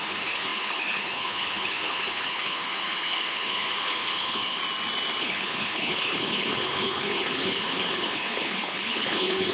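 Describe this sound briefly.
Greenworks 40-volt cordless electric chainsaw with a 12-inch bar cutting down through a thick log: a steady high-pitched electric motor whine with the chain rasping through the wood.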